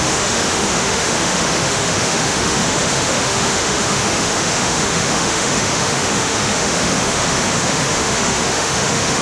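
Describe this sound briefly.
Steady rush of river water pouring down a sloping weir and churning into white water at its foot.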